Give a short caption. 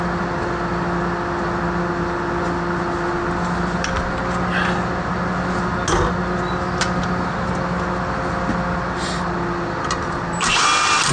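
An engine running steadily.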